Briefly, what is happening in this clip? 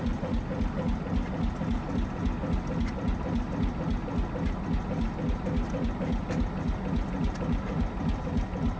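1919 Fairbanks Morse 75 hp two-cylinder diesel engine running steadily.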